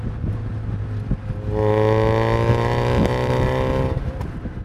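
Mazda MX-5 engine running on the move with the top down, with wind and road noise. About one and a half seconds in, the engine note strengthens into a steady, higher drone that holds for a couple of seconds, then eases off and fades out near the end.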